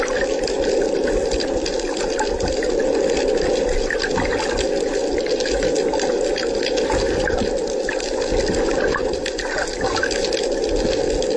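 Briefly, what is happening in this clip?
Steady rush of water heard through an underwater camera, with scattered small clicks and ticks throughout.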